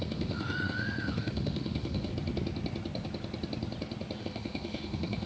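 Rural outdoor ambience: a steady, fast-pulsing insect chirr over a low rumble, with one short rising-then-falling animal call about a second in.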